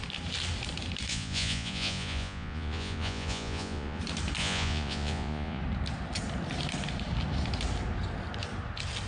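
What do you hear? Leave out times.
Stiff paper crackling and crinkling in many small irregular rustles as it is pressed and creased by hand.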